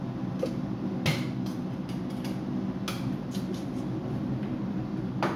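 Short sharp clicks and knocks of a jar and its lid being handled, the loudest about a second in and another near the end, over a steady low hum.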